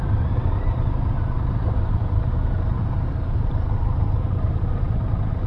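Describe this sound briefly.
Steady wind rumble and road noise on the camera's microphone while riding a Benelli TRK 502 adventure motorcycle, with its 500 cc parallel-twin engine running underneath.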